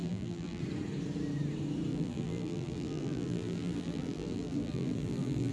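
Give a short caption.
A motor vehicle's engine running steadily.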